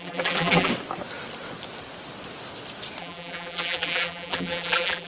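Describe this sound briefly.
Bark being peeled off a freshly felled log by hand tool.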